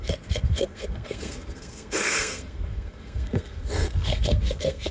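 A pig snorting in short, rapid bursts, with one longer breathy snort about two seconds in.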